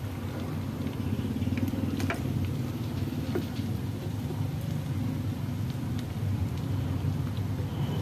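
Minced garlic sizzling in hot oil in a frying pan as it is stirred with a wooden spatula, with a few light taps of the spatula against the pan. A steady low hum runs underneath.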